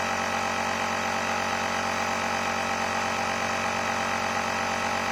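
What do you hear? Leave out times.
Motomaster Eliminator booster pack's built-in air compressor running steadily while inflating a car tire, the pressure climbing from about 35 to 36 PSI.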